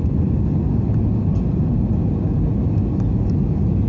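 Steady cabin noise inside an Airbus A320 descending on approach: a deep, even rumble of the engines and rushing air, with a faint steady hum above it.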